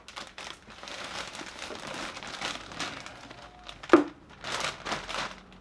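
Clear plastic mushroom grow bag crinkling as the filled bag of oak sawdust substrate is handled and its top folded over, with a sharp knock about four seconds in.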